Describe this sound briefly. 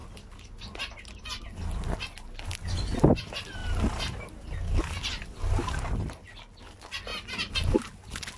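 A flock of zebra finches giving short, repeated calls while pecking at seed, with scattered sharp clicks and wing flutters.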